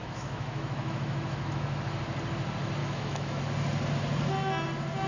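Class 70 diesel freight locomotive approaching with its engine throbbing and growing louder, then sounding its horn about four and a half seconds in.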